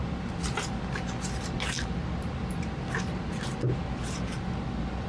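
Scissors snipping paper in short, irregular cuts, with light paper handling. A thump a little under four seconds in is the loudest sound.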